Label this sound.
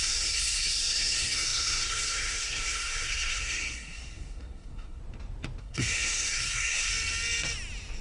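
electric screwdriver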